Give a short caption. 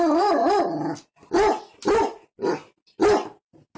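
Basset hound barking to demand food.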